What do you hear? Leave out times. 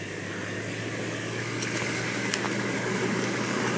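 The tow vehicle's engine runs steadily, growing louder as it pulls the boat trailer up the ramp.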